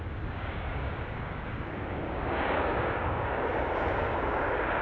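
Jet engines of a Boeing 787-9 Dreamliner during its landing roll: a broad rushing engine noise that swells louder about two and a half seconds in and stays loud.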